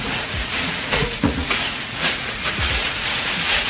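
Plastic bag and tissue paper crinkling and rustling as a packaged shirt is pulled out of a cardboard box, with a few deep falling bass thuds underneath.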